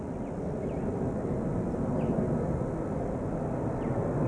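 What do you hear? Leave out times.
McDonnell Douglas MD-80's twin rear-mounted Pratt & Whitney JT8D turbofans at takeoff thrust during a steep climb-out: a steady low rumbling jet noise that grows gradually louder.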